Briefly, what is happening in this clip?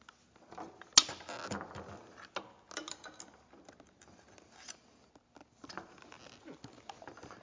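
Scattered clicks, knocks and rattles of tools being handled.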